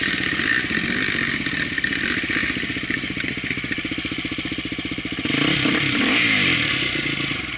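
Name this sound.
motorcycle engine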